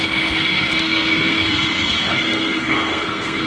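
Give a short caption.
Steady machine drone with a constant hum.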